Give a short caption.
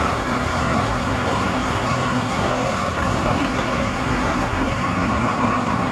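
Diesel power unit of an Al-Jon 580 car logger starting up and running.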